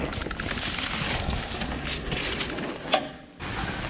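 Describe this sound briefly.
Zero FXE electric motorcycle riding a dirt trail on street tires, heard from a bike-mounted camera: steady wind rumble and tyre noise over the dirt, with a steady motor whine.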